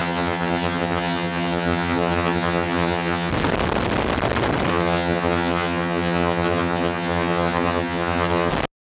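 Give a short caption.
Steady, loud helicopter noise heard from inside the cabin.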